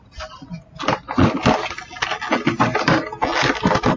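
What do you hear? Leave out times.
Hands pulling a mini football helmet out of its cardboard box and clear plastic display case.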